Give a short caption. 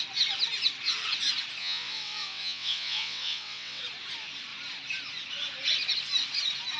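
A flock of parakeets calling together in a tree: a dense, continuous chorus of many overlapping shrill squawks and chirps.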